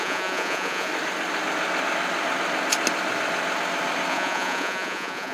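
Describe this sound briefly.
An engine idling steadily.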